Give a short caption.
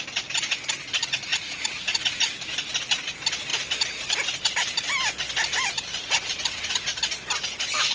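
Black-crowned night heron chicks in the nest giving a continuous rapid ticking chatter.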